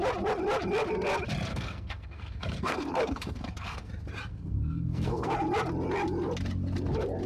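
Black Labrador mix barking loudly and excitedly inside a car, worked up over another dog outside. There is a dense run of barks for about three seconds, a short lull, then more barking.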